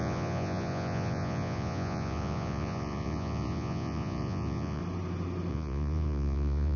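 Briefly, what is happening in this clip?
Case 821C wheel loader's diesel engine running as the machine drives.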